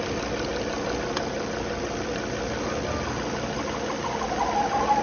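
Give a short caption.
Volvo engine idling with a steady whistle, the vacuum leak of a failed PCV valve diaphragm, which goes with a lean-running code.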